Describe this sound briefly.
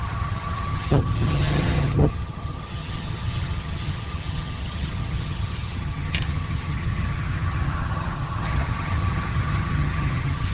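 Wind buffeting the microphone of a paraglider pilot's flight camera, a steady low rush with a few stronger gusts.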